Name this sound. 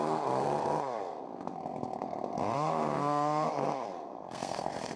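chainsaw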